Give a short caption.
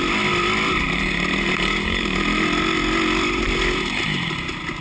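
Dirt bike engine running under load on a rough trail, its pitch rising and falling as the throttle opens and closes. Several sharp knocks stand out now and then.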